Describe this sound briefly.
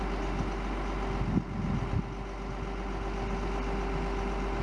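Diesel engine running steadily.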